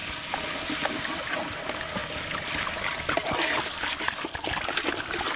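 Water being poured from a jug into a large aluminium cooking pot of masala, splashing and trickling, with short clicks from the metal ladle in the pot.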